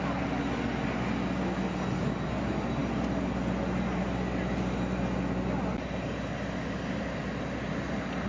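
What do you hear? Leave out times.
Steady droning hum of aircraft and ground-vehicle engines on an airport apron.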